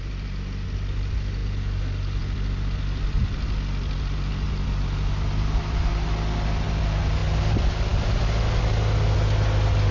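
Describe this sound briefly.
1948 Ford 8N tractor's four-cylinder flathead engine running steadily as it pulls the back blade.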